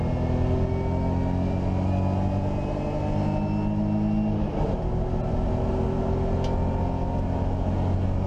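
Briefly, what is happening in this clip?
BMW E30 race car's engine heard from inside the cabin at racing speed, its pitch climbing under acceleration and falling back several times as the driver shifts gear and lifts.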